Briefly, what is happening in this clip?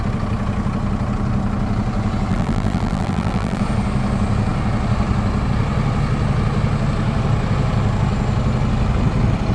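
A gas tanker truck's engine idling steadily with a low, even note.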